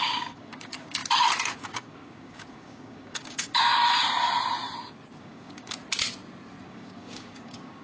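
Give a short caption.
Hard plastic toy parts being handled and fitted into a DX toy buckle: scattered sharp clicks and snaps, with four longer stretches of hissy, rustling noise.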